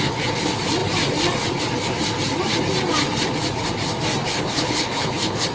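Noodles being stir-fried in a wok over a gas burner: a metal ladle and spatula scrape and strike the wok in a quick even rhythm, about five strokes a second, over the steady rush of the burner and the sizzle of the food.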